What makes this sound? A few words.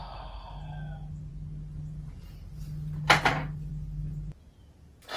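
sigh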